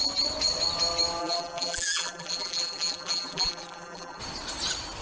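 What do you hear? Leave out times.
Woodland birdsong: a high, rapid trilling chirp runs on.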